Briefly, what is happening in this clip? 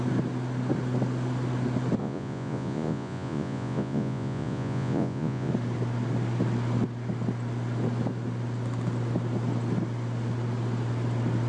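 Chevrolet Corvair's air-cooled flat-six engine pulling under way.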